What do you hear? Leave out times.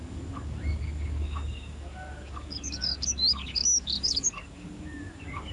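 Small bird twittering: two spells of rapid high chirps.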